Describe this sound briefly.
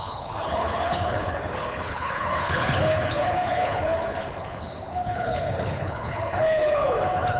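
Live sound of a basketball game in a gym: the ball bouncing on the hardwood floor, short sneaker squeaks, and the voices of players and spectators.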